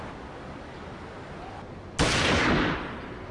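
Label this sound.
gunshot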